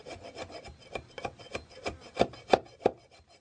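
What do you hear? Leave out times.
A broad knife blade shaving and scraping a handle blank braced on a wooden stump.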